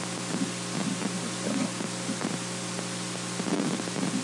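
Steady electrical hum and hiss from the recording's background noise, with a few faint soft clicks and rustles.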